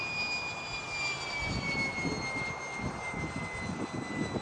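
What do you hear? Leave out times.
High whine of an RC electric ducted-fan jet (Tamjets TJ80SE fan on a Neu 1509 motor, spinning about 53,000 rpm) in flight.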